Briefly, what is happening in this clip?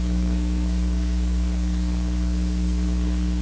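Steady low electrical mains hum with faint hiss, unchanging throughout.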